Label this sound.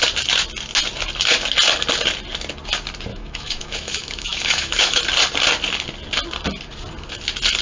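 card pack wrapper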